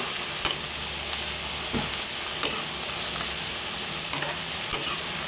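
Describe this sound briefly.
Squash, pork and eggplant sizzling in a wok, a steady frying hiss, with a metal ladle clicking and scraping against the pan now and then as the vegetables are stirred.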